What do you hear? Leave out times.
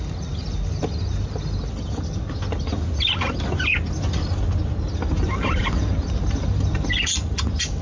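Budgerigars chirping and chattering in short, scattered bursts, some of them fast buzzy trills, with quieter gaps between.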